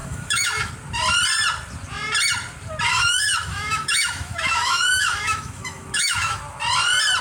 Sound effects > Animals
Waterfowl - Southern Screamers
Recorded with an LG Stylus 2022. These are screamers, close relatives of ducks and geese, and they're from South America.
bird, fowl, jungle, screamer, south-america, southern-screamer, waterfowl